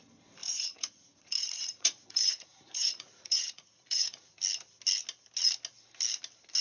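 Socket ratchet clicking in short repeated bursts, about two strokes a second, starting about half a second in, as it winds the forcing screw of a gear puller drawing a part off the R380 gearbox shaft.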